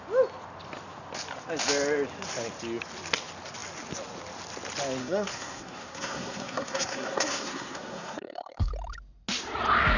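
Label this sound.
disc golf basket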